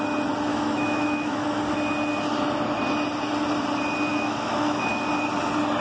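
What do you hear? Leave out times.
Crawler drill rig running with a steady mechanical hum made of several constant tones, and a high warning alarm beeping at an even, rapid pace throughout.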